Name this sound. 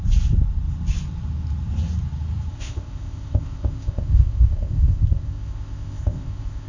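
rumble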